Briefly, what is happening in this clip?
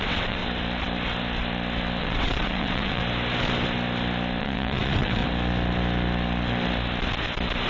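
Brushless motors and propellers of a 4S FPV quadcopter buzzing in flight, loud and distorted, with steady motor tones that shift in pitch as the throttle changes.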